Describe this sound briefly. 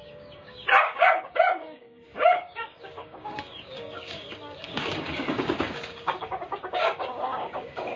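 Chickens clucking in quick runs of short calls.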